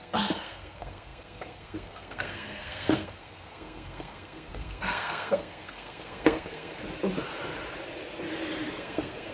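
A woman breathing quietly: several short, breathy exhales a few seconds apart, with one sharp click about two-thirds of the way through.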